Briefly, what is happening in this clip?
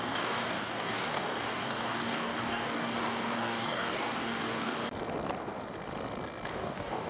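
Radio-controlled model airplane's motor and propeller running through takeoff and flight, heard from on board.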